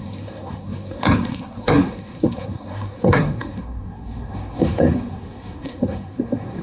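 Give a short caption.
Hands kneading dough in a bowl.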